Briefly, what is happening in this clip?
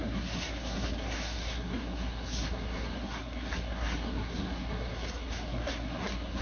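A utensil stirring batter in a plastic mixing bowl, clicking and scraping against the bowl in rapid, irregular ticks.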